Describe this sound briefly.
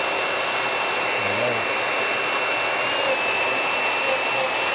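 Countertop blender motor switched on at low speed, blending chunks of cucumber and silken tofu with lemon juice into a thick dressing.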